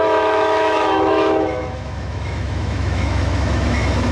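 Norfolk Southern GE diesel locomotive sounding its air horn, a multi-tone chord held for nearly two seconds, then a second blast starting near the end. Beneath it, the low, steady running of the diesel locomotives as the train passes close by.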